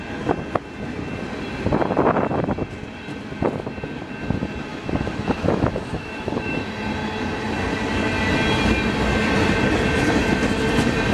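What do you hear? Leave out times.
Freight cars (box cars and tank cars) rolling past on steel wheels, with irregular clicks and clanks over the rail joints.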